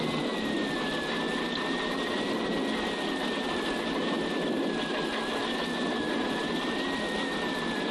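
Alfa Romeo 75's V6 engine idling steadily, heard from inside the stripped rally-car cabin, with a thin high whine wavering slightly over it.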